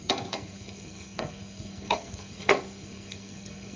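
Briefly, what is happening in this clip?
Lumps of jaggery dropped into an aluminium pot, with a steel spoon knocking against the pot.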